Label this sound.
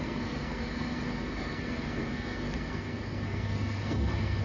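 hum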